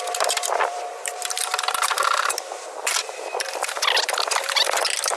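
Metal pry bar scraping and clicking against an old fuel tank and the trunk sheet metal as the tank is levered loose, with a thin steady squeak through the first two seconds.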